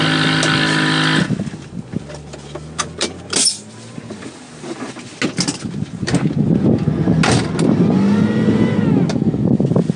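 Sounds in and around a stopped off-road vehicle: a steady held tone for about a second and a half, then several sharp clicks and knocks, and from about six seconds on a louder rough rumbling.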